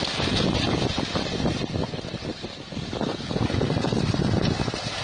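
Water splashing and churning at a river's surface as fish thrash in a feeding frenzy, mixed with wind buffeting the microphone.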